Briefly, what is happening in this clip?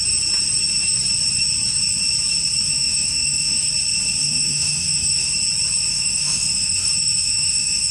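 Steady, unbroken high-pitched buzzing of insects over a low rumble.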